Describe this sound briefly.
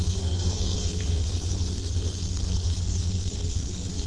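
Steady rush of water pouring out of an outlet into a pond, with a constant low rumble under the hiss.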